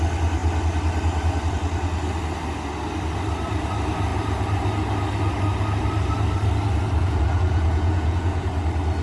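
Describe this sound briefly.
Diesel locomotive's engine rumbling as the locomotive runs slowly up to couple onto the train's carriages, growing louder as it draws near.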